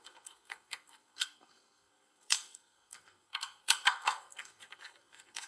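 Hands handling a metal-and-plastic laptop optical-bay hard drive caddy: irregular small clicks and scrapes, with a short lull around one and a half seconds in.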